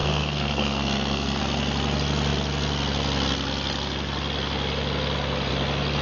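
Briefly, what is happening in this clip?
Ford TW-25 tractor's turbocharged six-cylinder diesel engine running steadily under load as it pulls a mounted plough through heavy, wet ground.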